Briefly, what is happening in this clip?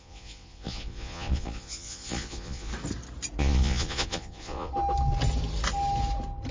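Inside a Honda CR-V.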